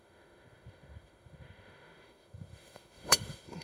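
Srixon ZX5 Mk II driver striking a golf ball off the tee: one sharp crack about three seconds in, a well-struck drive.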